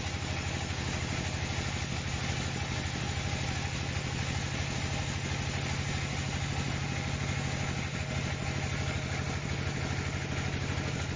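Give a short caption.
Band sawmill running steadily, its blade sawing lengthwise through a teak log over the constant hum of the mill's drive.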